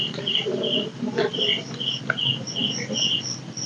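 Night insects chirping in a steady rhythm: short high chirps about two or three a second, with a second, higher-pitched series of chirps alongside, and a couple of faint clicks.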